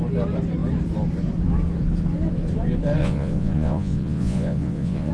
driving with tram 15 from the city centre to suburb
Antwerpen, Belgium